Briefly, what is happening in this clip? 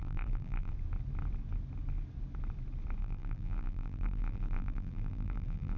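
Road and engine noise heard from inside a moving vehicle's cabin: a steady low rumble, with frequent small clicks and rattles.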